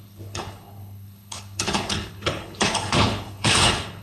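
A spatula scraping and knocking against a stainless-steel pot as mashed potato is scooped out and dropped into a glass baking dish: a run of uneven knocks and scrapes that gets busier and louder, with one longer, louder scrape about three-quarters of the way through.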